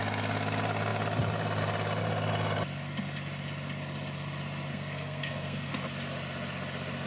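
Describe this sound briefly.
SAME Laser 110 tractor's air-cooled diesel engine running steadily.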